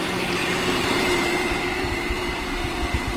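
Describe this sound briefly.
Hamilton Beach countertop blender running steadily, its motor whirring as it purées green Haitian epis, a herb-and-pepper seasoning paste.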